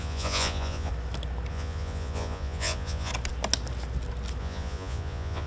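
Fillet knife cutting and scraping through a kingfish, with a few sharp clicks, over a steady low hum.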